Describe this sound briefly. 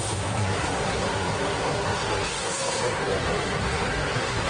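Freight diesel locomotives led by an EMD SD70ACe sounding their horn for a level crossing in a short blast and a longer one, engines running heavily as they pass.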